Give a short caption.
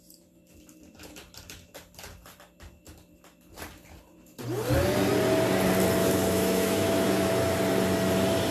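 A few faint clicks.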